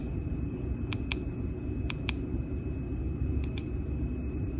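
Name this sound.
Geiger counter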